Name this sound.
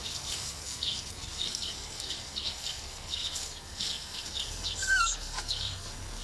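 chirping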